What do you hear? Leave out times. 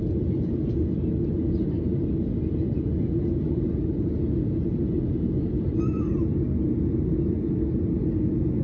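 Steady, loud rumble of an airliner cabin in flight: engine and airflow noise heard from inside the cabin, with a few short faint voice-like sounds over it.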